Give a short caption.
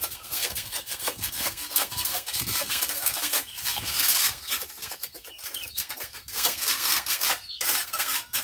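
Hand scrubbing brush scrubbing stuck-on chicken droppings in rapid back-and-forth strokes.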